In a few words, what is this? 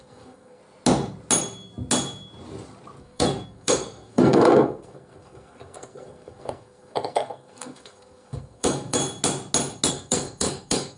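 hammer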